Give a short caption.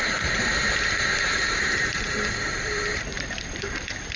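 Scuba diver breathing through a regulator underwater: a hissing inhale through the demand valve alternating with a burst of bubbling exhaled air, about four slow breaths.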